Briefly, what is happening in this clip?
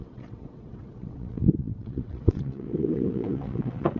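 Kia Sorento bodywork being handled.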